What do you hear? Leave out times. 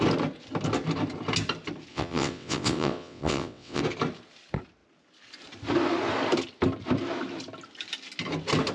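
Water gurgling and splashing in a clogged kitchen sink in irregular bursts, mixed with sharp knocks and quieter gaps between bouts.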